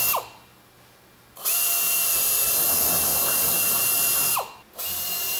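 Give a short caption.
Pneumatic air drill running in long bursts with a steady whine as it drills 13/64-inch rivet holes through the plastic of a portable toilet's waste tank and side panel, slightly widening each hole for rivet clearance.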